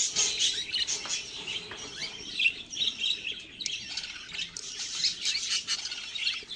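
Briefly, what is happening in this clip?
A brood of budgerigar nestlings chirping.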